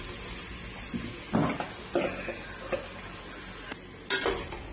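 Sliced onions sizzling in ghee in a metal pot as they are fried toward golden brown, stirred with a perforated metal skimmer ladle. A few sharp clanks of the ladle against the pot, the loudest about one and a half seconds in.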